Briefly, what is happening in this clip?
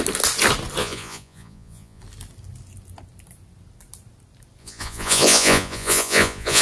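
Green slime being pressed, squeezed and stretched by hand, giving many small crackles and pops.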